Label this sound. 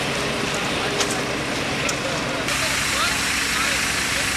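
fire pump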